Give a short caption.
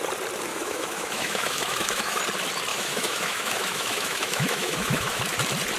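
A small waterfall spilling over rocks into a pond.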